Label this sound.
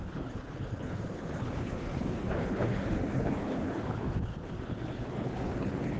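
train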